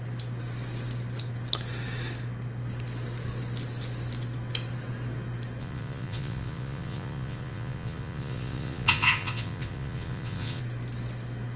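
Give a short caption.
A few sharp clicks and clinks of small aluminum steam-port adapters and Allen-head bolts being handled and fitted to an LS V8's cylinder heads, spread out over a steady low hum.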